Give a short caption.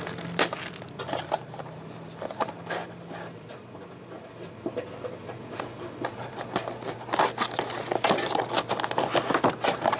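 Cellophane wrap and cardboard of a trading card box being torn and handled, crinkling and rustling with small clicks.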